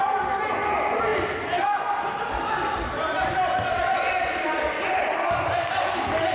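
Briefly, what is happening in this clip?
Basketball game in a gymnasium: a ball bouncing on the hardwood court amid continuous shouting and chatter from players and the bench, echoing in the large hall.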